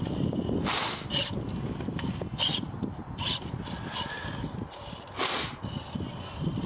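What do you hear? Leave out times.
A 2.2-class electric RC rock crawler driving over rocks, its motor and drivetrain whirring in stop-start bursts. Sharp knocks and scrapes come from its tyres and chassis on stone, several times and louder now and then.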